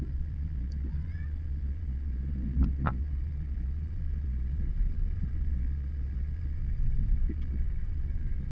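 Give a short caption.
Off-road 4x4's engine running at low revs while crawling over rough ground, a steady low rumble heard from inside the cab.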